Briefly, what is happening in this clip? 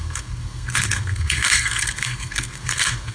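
A plastic 3x3 speedcube being turned by hand.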